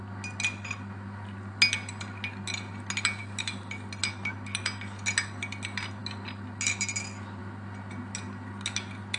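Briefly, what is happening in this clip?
A spoon clinking against a small glass jar, quick irregular taps while stirring honey into a turmeric and ginger drink.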